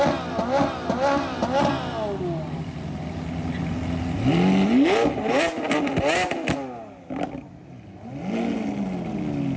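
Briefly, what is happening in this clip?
Lamborghini Aventador's V12 running at low revs.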